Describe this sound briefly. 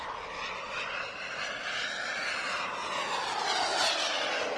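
JetCat P200 model turbine engine of a 24 kg Mirage 2000 jet model running at high power through its take-off run and climb.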